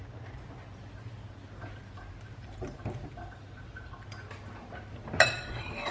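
Fork tapping and scraping in a ceramic bowl as a ripe banana is mashed, with a few faint taps and one sharp, ringing clink about five and a half seconds in.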